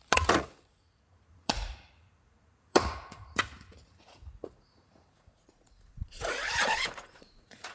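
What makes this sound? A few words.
fire pit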